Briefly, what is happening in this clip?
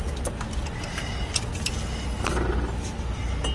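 Small metallic clicks and scrapes of a Cummins ISX15 oil pressure sensor being unscrewed by hand.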